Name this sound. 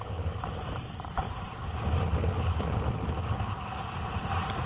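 kayak on sea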